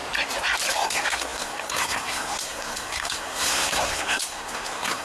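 Dry sticks and leaf litter crackling and rustling as they are handled and set among stones, a quick, uneven run of sharp snaps and clicks.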